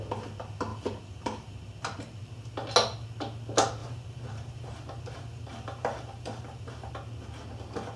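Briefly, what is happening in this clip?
Small metal parts clinking and rattling as they are picked through and handled by hand.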